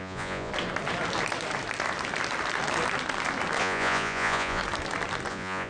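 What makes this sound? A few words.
bowling pins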